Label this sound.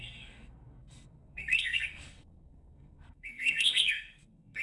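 bulbul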